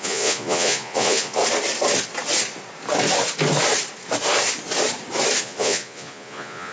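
A small hand broom sweeping out the floor of a mini excavator's cab in quick, brushy strokes, about three a second, stopping about six seconds in.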